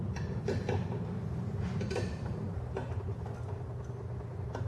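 Light metallic clicks and ticks, about six scattered over a few seconds, from a hand tool snugging the screws that join the two cast aluminium crankcase halves of a Wacker Neuson WM80 rammer engine. A steady low hum runs underneath.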